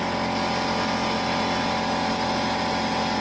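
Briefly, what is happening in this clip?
Electric air compressor running steadily, building pressure in its tank, which was low on air. It is loud and noisy.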